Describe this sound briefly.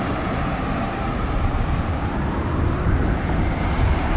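Road traffic noise with a low rumble throughout.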